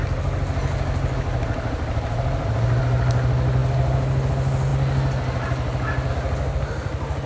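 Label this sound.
vehicle engine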